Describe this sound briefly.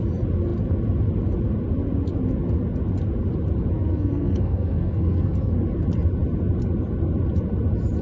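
Steady low rumble of a car driving at road speed, heard from inside the car: tyre and engine noise.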